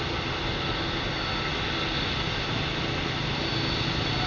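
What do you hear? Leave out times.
Jet engines of a twin-engine wide-body airliner (Boeing 787) at takeoff power.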